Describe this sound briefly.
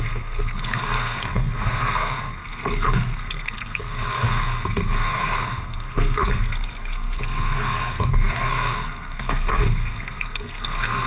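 Single scull being rowed at a steady low rating of about 17 to 18 strokes a minute.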